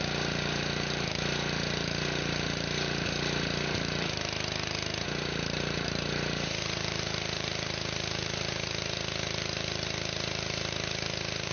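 Petrol-engine pressure washer with a CAT pump running steadily and smoothly, warmed up after a sticky start from storage. About halfway through its note shifts and a hiss rises. Near the end the engine is shut off and its note falls away as it spins down.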